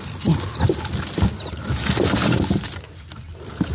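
Guamúchil (pinzán) pods pouring and tumbling out of a plastic bucket into a bin: a clattering, rustling rush of pods and dry husks, loudest about two seconds in.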